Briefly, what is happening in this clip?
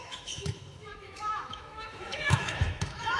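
Volleyball being struck during a rally.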